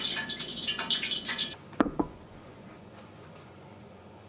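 Hot oil sizzling and crackling in an iron deep-fry pot as battered fritters finish deep-frying, cutting off abruptly about one and a half seconds in. Just after, two sharp knocks in quick succession, a plate being set down on the counter, then only a low hum.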